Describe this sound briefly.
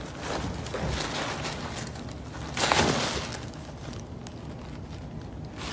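Tissue paper and a foil gift bag rustling and crinkling in short irregular bursts as a pet rabbit noses into them and tugs the paper out.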